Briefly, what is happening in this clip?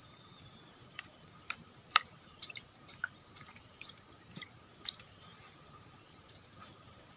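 Steady high-pitched insect drone.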